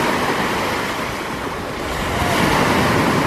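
Small sea waves breaking and washing in at the shoreline, the surf swelling twice.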